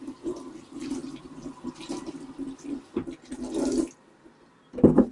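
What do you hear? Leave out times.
A damp cloth wiping and scrubbing a wet stainless-steel sink and drainboard in two long stretches of rubbing, with a few sharp knocks on the metal in between.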